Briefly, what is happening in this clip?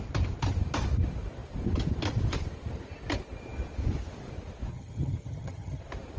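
Cordless drill/driver driving a screw to mount an outdoor motion sensor on a wooden wall.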